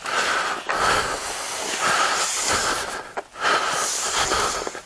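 A man breathing hard and close to the microphone, three long noisy breaths, with his jacket rustling.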